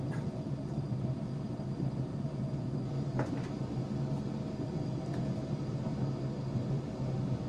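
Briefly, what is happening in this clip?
Steady low machine hum of laboratory equipment running, with a few faint clicks scattered through it.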